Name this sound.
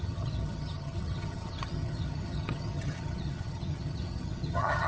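rooster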